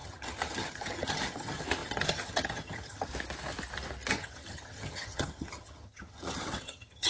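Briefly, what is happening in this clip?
Potato-chip bag crinkling as a hand reaches in, mixed with the crunching and chewing of wavy honey barbecue potato chips, in irregular crackles.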